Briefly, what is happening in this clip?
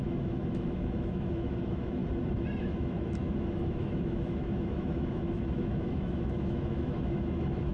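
Airliner cabin noise while taxiing: the engines and airframe give a steady low rumble with a level hum.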